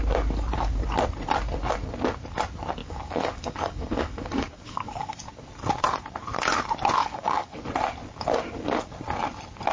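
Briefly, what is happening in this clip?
Close-miked crunching of dry chalk chunks being bitten and chewed.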